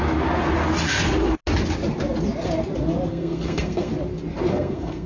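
Domestic pigeons cooing in a loft, low warbling calls going on throughout. A brief, loud, noisy burst comes about a second in, and the sound cuts out for an instant just after it.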